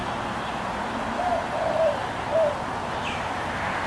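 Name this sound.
pigeon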